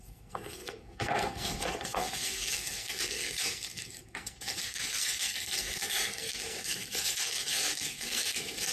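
Thin white wrapping being pulled off a small piece and crumpled by hand, crinkling with many sharp crackles. It starts about half a second in and stops shortly before the end.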